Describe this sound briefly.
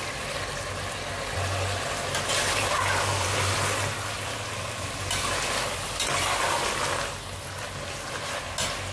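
Metal spoon stirring beef and vegetables in an aluminium pot, with irregular clinks and scrapes against the pot.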